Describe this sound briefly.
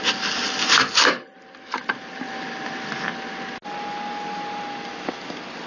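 Pampered Chef Veggie Wedger's serrated stainless blades pressed down through a whole peeled onion.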